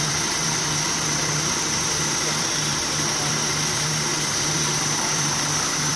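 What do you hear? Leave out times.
Breakfast-cereal extruder running steadily while it produces puffed corn pieces.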